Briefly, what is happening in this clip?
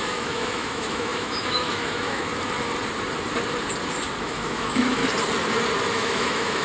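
Honeybee colony buzzing steadily from an open hive, with a few short knocks from the wooden frames being handled.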